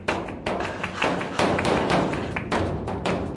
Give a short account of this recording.
Interaccion en el espacio público por el Grupo de Activacion Sonora en el dia mundial de la escucha WLD2016